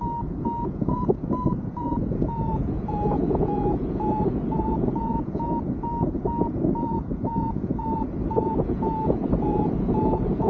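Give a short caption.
Paragliding variometer beeping in quick, even pulses, its pitch wandering a little up and down; a climb tone that signals rising air. Heavy wind rush on the microphone runs beneath it.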